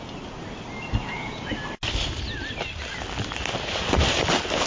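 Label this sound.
footsteps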